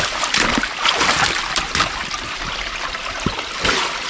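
Water trickling through a stick-and-mud beaver dam, with boots splashing and squelching in the shallow water and mud and sticks cracking in a quick run of sharp clicks over the first two seconds.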